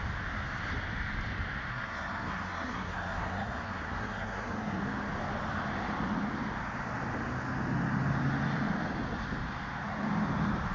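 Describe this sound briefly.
Steady outdoor noise of wind on the microphone, with a low traffic rumble that swells and fades.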